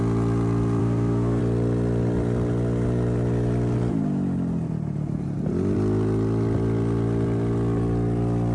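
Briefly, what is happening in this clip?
TrailMaster XRS 150 buggy's GY6-type 150cc single-cylinder four-stroke engine under way on a road run.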